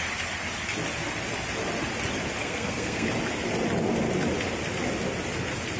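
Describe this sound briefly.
Steady rain falling.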